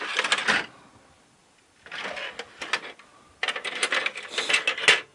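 Metal hand tools clinking and rattling in three short bursts as an adjustable C spanner is picked up and handled.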